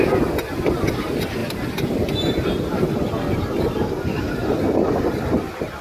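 Distant rumble of a Saudi Airlines jet airliner's engines at takeoff thrust as it climbs away, the noise dropping off near the end.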